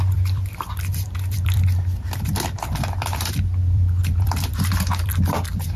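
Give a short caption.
A cat eating from a wooden tray, crunching and chewing its food with many small clicks of teeth and tongue. A low steady hum runs underneath.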